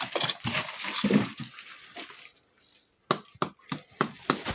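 A person moving over rock in a mine passage: rustling and scuffing of clothing and gear for the first couple of seconds, then, after a short pause, five or six sharp clicks and knocks against stone.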